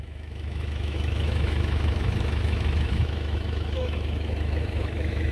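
Tractor's diesel engine idling steadily, with the hiss and rattle of corn seed being poured from a sack into the planter's seed boxes building up during the first second.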